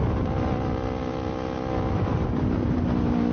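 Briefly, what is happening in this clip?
Motorcycle engine heard while riding.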